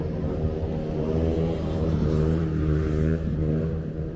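Low, steady machine hum with many overtones from a classic streetcar, wavering slightly in pitch, swelling in the middle and dropping off about three and a half seconds in.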